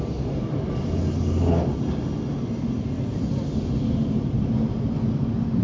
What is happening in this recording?
Soundscapes > Urban
tram 28 Lisbon 2 June 2024
Tram 28 in Lisbon, Portugal, in 2024. Tram proceeds, brakes and stops to let passengers in, and continues. Some wind noise heard. Door opens and closes in a couple places. In one place beeping is heard as passengers scan their fare cards. Recording device: Samsung smartphone.
Lisbon, public-transport, tram-28, streetcar, Portugal, tram